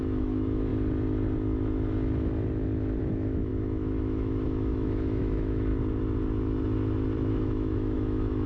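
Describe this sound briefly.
Yamaha TW200's single-cylinder engine running at a steady, unchanging speed while the bike is ridden.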